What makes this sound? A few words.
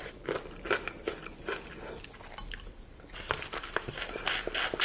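person eating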